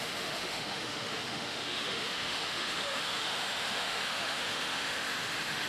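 O-gauge model trains running on three-rail track: a steady rolling noise of wheels on rails that grows louder about two seconds in as a train passes close.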